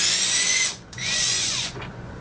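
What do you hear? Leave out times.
Cordless drill backing screws out of an RV air conditioner's ceiling return grille. The motor whines in three runs.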